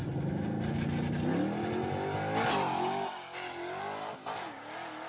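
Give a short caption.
V8 car engine revving hard under acceleration, its pitch climbing and shifting.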